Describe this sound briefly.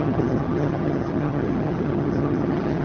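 A felt-tip marker writing on a whiteboard: a string of short, faint, scratchy strokes with small gaps between them, over a steady low room hum.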